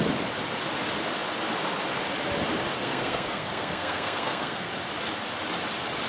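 Steady rushing roar of a twin-engine jet airliner climbing away after takeoff, mixed with wind buffeting the microphone.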